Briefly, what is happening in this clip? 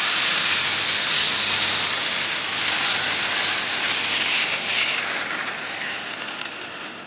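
Power tool cutting a groove into a brick and plaster wall for wiring conduit.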